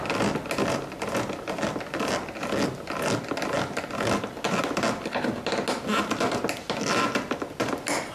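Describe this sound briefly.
Irregular clicking and scraping from hand work on the plastic front splitter and air dam under a C7 Corvette.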